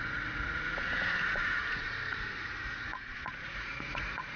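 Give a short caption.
Snowmobile engine running through deep snow, its revs rising and falling.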